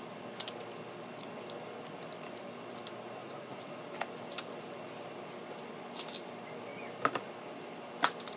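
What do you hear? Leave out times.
Snow crab leg shells being cracked and snapped apart by hand: irregular sharp cracks and clicks, with four louder snaps spread through and softer clicks between.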